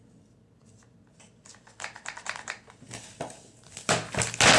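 Cardboard board book being handled on a table: a run of light clicks and scrapes, then a louder rustle and knock as the book is closed and moved near the end.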